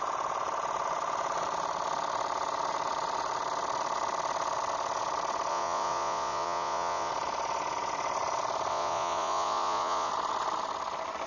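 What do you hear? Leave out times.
A small, decades-old toy stationary steam engine running at speed.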